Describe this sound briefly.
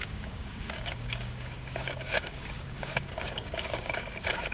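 Rustling and scattered small clicks and scrapes of hands and clothing moving, inside a car, over a faint low hum that comes and goes.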